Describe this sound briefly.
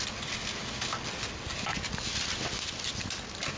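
Hand ratchet wrench clicking in runs as 15 mm bolts are backed out of a 4L80E transmission's extension housing, mixed with rubbing and scraping of metal on metal and a few sharper knocks.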